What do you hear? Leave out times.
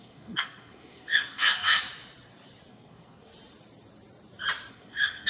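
Green Amazon parrot calling: loud, harsh squawks in three bouts of several calls each.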